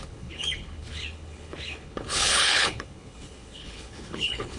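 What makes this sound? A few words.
paper cutting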